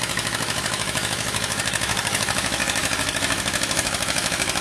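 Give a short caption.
John Deere two-cylinder tractor engine running steadily under load as it pulls a sled down a dirt pulling track.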